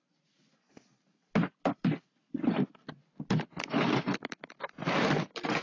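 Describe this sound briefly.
Broom sweeping a floor: scraping strokes of the bristles mixed with sharp knocks and bumps, some close to the microphone.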